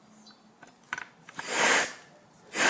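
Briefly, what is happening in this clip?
34cc Poulan two-stroke chainsaw engine fed compressed air through an air valve in place of its spark plug: several short spurts of hissing air running.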